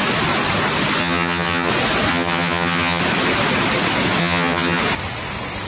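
Heavy downpour on a flooded street: a loud, steady hiss of pouring rain and running floodwater. About four and a half seconds in it cuts abruptly to a quieter, duller hiss.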